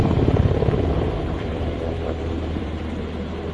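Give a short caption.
Helicopter rotor chop with a steady low hum, fading gradually.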